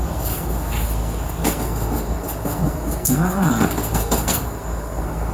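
Paintbrush dabbing and brushing against the canvas in several short scratchy strokes, over a steady low hum.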